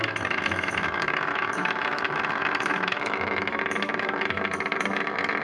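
Small battery-powered vibrating bug toy buzzing and rattling steadily against a wooden tabletop, a dense run of fine clicks.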